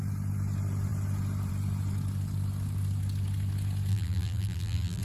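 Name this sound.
aircraft engine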